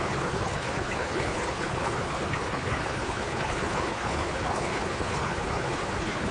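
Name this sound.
rain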